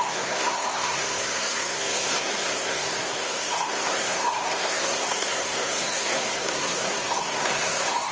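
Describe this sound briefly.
Quarter-scale RC race cars' engines buzzing steadily as the cars lap the track, heard as a continuous hissy drone.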